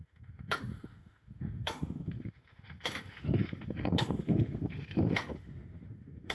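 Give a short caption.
Metal tools hammered into the crack of a huge boulder to split it.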